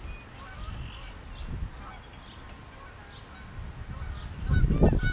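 Geese honking repeatedly, over a low rumble of wind on the microphone that swells louder for about a second near the end.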